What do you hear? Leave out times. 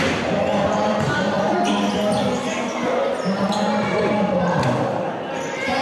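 A basketball bouncing and being dribbled on a hard outdoor court during live play, with sharp impacts scattered through. Continuous talking and calling from players and onlookers runs under it.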